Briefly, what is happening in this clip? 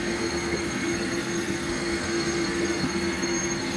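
Boeing 787-8's GEnx-1B jet engines running at low thrust, heard from inside the cabin as a steady hum with a constant tone.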